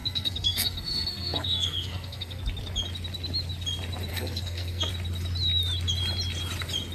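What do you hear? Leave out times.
Outdoor ambience: a steady high-pitched insect trill with short chirps repeating over it, a couple of brief bird calls, and a low rumble of distant road traffic that swells and fades.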